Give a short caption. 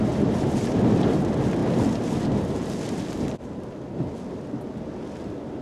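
Hurricane winds buffeting the microphone with driving rain.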